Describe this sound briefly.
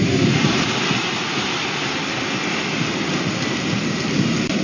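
Football stadium crowd noise: a large crowd's steady hubbub.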